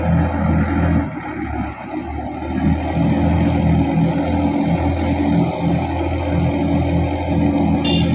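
Diesel engine of a Sonalika DI-50 RX tractor running steadily under load while it cultivates a muddy paddy field, with a brief dip in level about one and a half seconds in.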